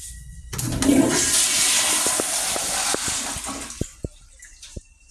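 Tankless wall-hung toilet flushing: a sudden loud rush of water starts about a second in, runs for about three seconds, then tapers off, followed by a few faint clicks.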